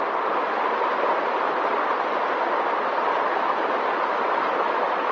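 Shallow rocky stream rushing and churning over stones: a steady, even rush of flowing water.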